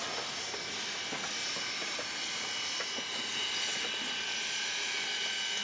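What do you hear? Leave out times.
Double-headed narrow-gauge steam train passing close by, including Queensland Rail AC16 class 2-8-2 locomotive 221A.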